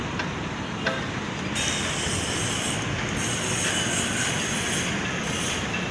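Steady distant city traffic rumble heard from high above the streets, with faint high whines from about one and a half seconds in.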